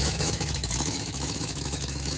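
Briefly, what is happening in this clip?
Monster ride truck's engine running loudly, idling and being revved several times, its pitch rising and falling.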